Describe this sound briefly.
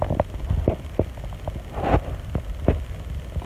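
Handling noise from a phone being held and moved.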